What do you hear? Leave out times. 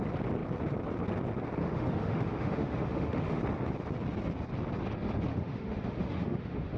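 2006 Triumph Daytona 675's inline three-cylinder engine running hard at track speed, heard from on board under heavy wind rush over the microphone.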